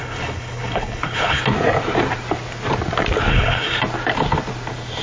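Honda EU2000i generator engine being turned over slowly by hand to bring it to top dead centre: scattered small clicks and knocks from the exposed valve train and housing, the sharpest about one and a half seconds in and a quick run of ticks near the end, with soft rustling between them.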